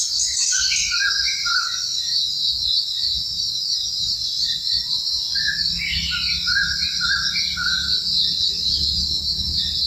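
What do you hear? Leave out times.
A steady, high-pitched insect chorus.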